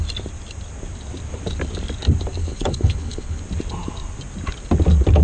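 Scattered light clicks and knocks of a rod, reel and line being handled aboard a plastic kayak, over a low steady wind rumble on the microphone. There is a dull thump about two seconds in and a few heavier knocks near the end.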